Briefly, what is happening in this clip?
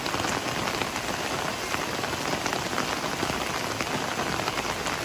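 Heavy rain falling steadily: a dense, even hiss with many fine drop impacts.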